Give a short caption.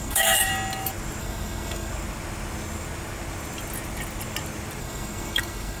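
Light metallic jangling and clicking.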